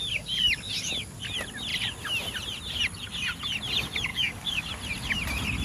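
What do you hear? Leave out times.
A flock of young chickens peeping and cheeping without pause, many short high calls overlapping.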